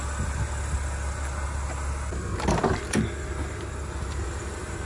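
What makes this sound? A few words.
car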